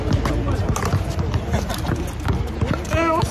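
A basketball being dribbled on an outdoor hard court, making sharp bounces at uneven intervals.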